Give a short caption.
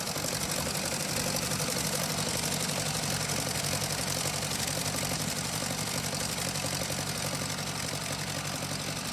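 Ford 2000 row-crop tractor's engine idling steadily.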